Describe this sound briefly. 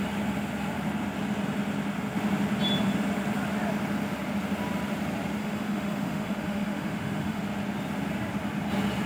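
Diesel engines of heavy construction machinery running steadily, with a constant low hum.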